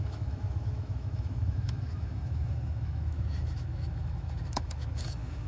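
A few sharp clicks and taps as fuses and needle-nose pliers are handled at a truck's under-hood fuse box, over a steady low rumble.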